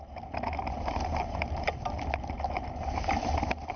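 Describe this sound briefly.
Bicycle ridden along a bumpy dirt trail: continuous rolling and rattling of the tyres, frame and camera mount over the ground, with dense small clicks and knocks and a low rumble that swells and eases as the surface changes.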